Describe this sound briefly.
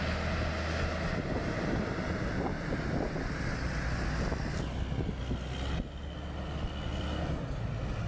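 Fendt 926 Vario tractor's diesel engine running steadily under load while pulling a Väderstad Carrier disc harrow through the soil.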